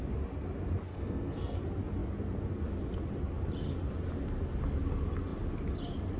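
City street ambience: a steady low rumble of traffic, with a few faint short high ticks.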